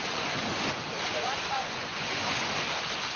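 Steady seaside ambience: a constant rush of wind on the microphone over small waves breaking on the shore, with a few faint distant voices.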